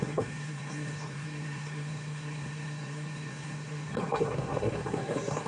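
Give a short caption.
Dolphins heard underwater: a few high whistles that glide up and down, and scattered sharp clicks.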